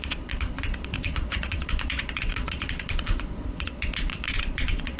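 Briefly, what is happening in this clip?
Fast typing on a Noir Z2 gasket-mounted mechanical keyboard with SP-Star Yanyu switches, an FR4 plate and PBT keycaps: a rapid, continuous run of keystrokes with a few short pauses.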